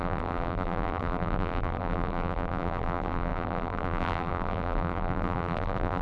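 Steady loud road and wind noise of a car driving at highway speed, heard through a dashcam's microphone inside the cabin, briefly louder about three and a half seconds in as another car overtakes close alongside.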